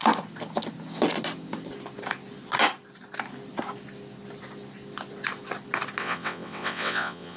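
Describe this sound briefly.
Smartwatch box and packaging being handled and opened: irregular crinkling and tearing with scattered sharp clicks and knocks, a few much louder than the rest.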